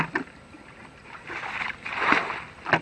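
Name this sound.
water splashing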